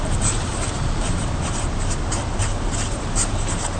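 Sharpie felt-tip marker writing on a sheet of paper: a quick run of short pen strokes, with a low steady hum underneath.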